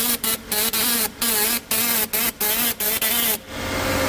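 CNC character-marking machine working its stylus head across a strip: hissing bursts broken by brief gaps several times a second, with a motor whine that rises and falls with each move. Near the end it settles into a steadier hiss.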